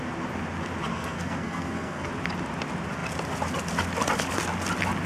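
A boxer and a black labrador play-fighting on leaf-covered ground: quick scuffling and rustling, busier from about halfway in, over steady background noise.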